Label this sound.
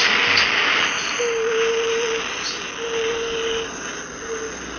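buzzing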